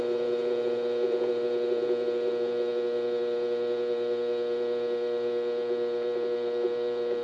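7x12 mini lathe's motor and spindle running with a steady electric whine made of several tones, as the speed knob turns it down from about 600 to under 200 rpm.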